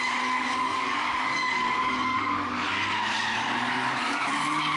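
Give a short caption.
Drift cars sliding on track: tyres squealing continuously as the engines rev up and down over and over.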